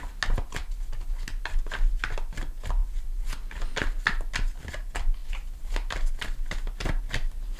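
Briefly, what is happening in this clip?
Tarot deck being shuffled by hand.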